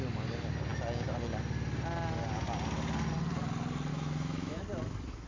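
A motor vehicle's engine passing close by, its low, rapidly pulsing running sound growing louder to a peak past the middle and then fading away.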